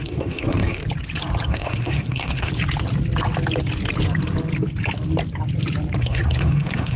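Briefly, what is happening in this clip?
A heap of freshly caught eel-tail catfish squirming and slapping wetly against each other and the hull: many small irregular squelches, slaps and drips.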